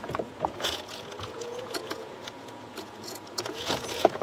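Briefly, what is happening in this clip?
Hand tools and wire being handled at car-audio amplifier terminals: scattered small clicks and rustling from wire cutters or strippers and a screwdriver.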